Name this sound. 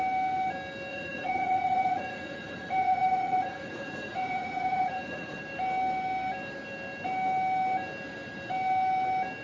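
level crossing alarm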